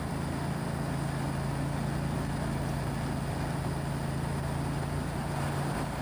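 Steady low hum of a motor running somewhere nearby, over an even background hiss; the pitched drone stops near the end.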